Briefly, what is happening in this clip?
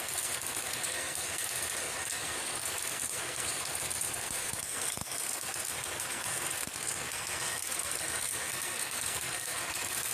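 Electric arc welding on a 10-inch steel pipe joint: the arc gives a steady loud crackle, broken by a couple of short dips.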